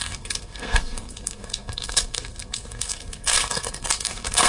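Foil wrapper of a basketball card pack crinkling and tearing as it is opened and the cards are slid out. The crackles grow louder and denser over the last second and a half.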